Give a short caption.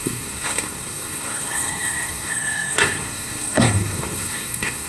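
Scattered sharp clicks and knocks from cooking over a wood fire.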